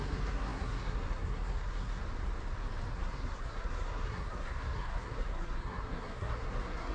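Inside a Toyota van's cabin in heavy rain: a steady low engine and road rumble under an even hiss of rain on the roof and windshield.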